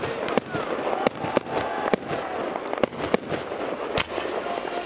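Fireworks display: aerial shells and crackling stars bursting, about a dozen sharp bangs at uneven intervals over a steady crackling hiss, the loudest bang about four seconds in.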